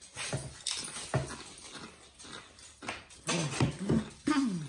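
A dog whining, several short whines that rise and fall in pitch in the second half, with a few crunches of chips being eaten earlier.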